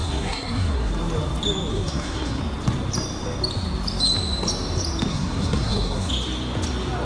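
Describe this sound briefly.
Live basketball game play: a ball bouncing on a hard court with scattered sharp thuds, and many brief high-pitched squeaks of sneakers on the court surface.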